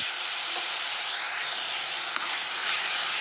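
Onions and a ginger-garlic-chilli paste sizzling steadily in hot oil in a karahi, with one sharp click about two-thirds of the way through.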